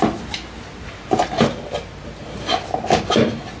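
Irregular clicks and knocks of a glittered bell ornament being handled as its metal cap and hanger are worked loose by hand, the sharpest knock a little before the end.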